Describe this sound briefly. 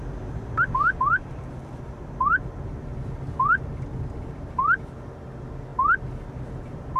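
Stinger DSI radar detector sounding its alert.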